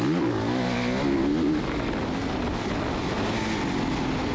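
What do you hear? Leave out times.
Motocross dirt bike engine revving up and dropping back again and again as it is ridden hard around a dirt track.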